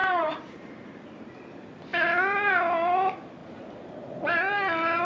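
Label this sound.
cat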